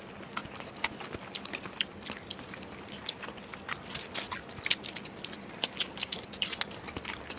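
Close-miked biting and chewing of boiled eggs: many quick, irregular mouth clicks and smacks.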